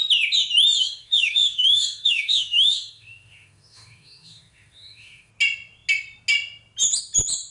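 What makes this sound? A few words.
magpie-robin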